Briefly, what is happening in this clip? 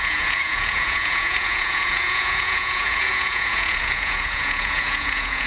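Dwarf race car's engine running hard, heard from inside the car.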